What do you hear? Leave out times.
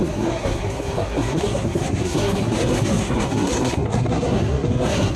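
Indian Railways passenger train running at speed: a steady rumble of wheels on rail, crossed by a rapid, irregular clatter as the wheels pass over rail joints.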